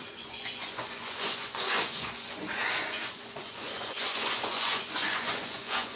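Bicycle tire and wheel being worked by hand onto the rim: an irregular run of rubbing, scraping and light clattering handling noises, with a brief rapid ticking about three and a half seconds in.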